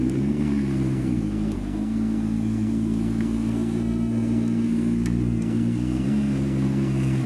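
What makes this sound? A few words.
car engine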